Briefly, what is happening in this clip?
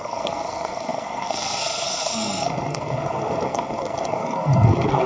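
Scuba diver breathing through a regulator underwater.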